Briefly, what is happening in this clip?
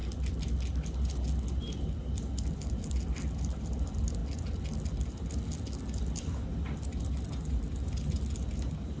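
Sugar glider nibbling and chewing small bits of food: a run of faint, crisp clicks over a steady low hum.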